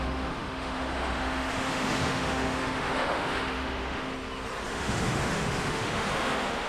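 Rough sea waves breaking on a beach, a continuous wash of surf that swells every second or two. A steady low hum sits underneath and drops out about halfway through.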